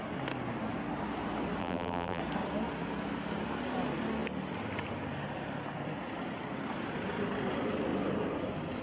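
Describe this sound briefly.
A car driving up the road and passing close by, its engine and tyres making a steady rushing noise.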